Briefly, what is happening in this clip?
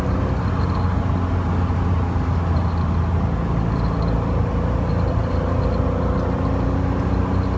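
Car engine running steadily at road speed, with wind and road noise; the engine note shifts in pitch a few times.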